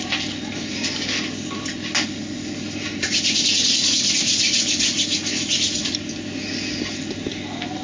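Kitten claws scratching and scrabbling on a plastic laundry basket: a rapid rasping scratch lasting about three seconds from just before the middle, with a few small taps and clicks around it.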